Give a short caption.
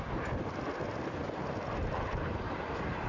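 Boeing 747 freighter's four jet engines producing a steady, rushing rumble as the jet touches down and rolls out along the runway.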